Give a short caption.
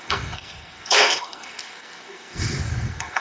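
Scattered sharp clicks and clinks of mechanic's tools being handled in an engine bay.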